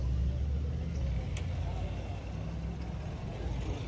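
Street noise: a steady low rumble of car traffic, with faint voices of people around.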